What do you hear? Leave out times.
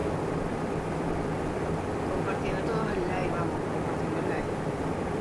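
Steady droning noise with a low hum.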